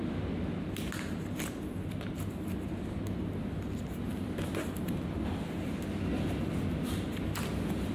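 Photo album pages being turned by hand: plastic sleeves giving a few short crackles and clicks over a steady low background noise.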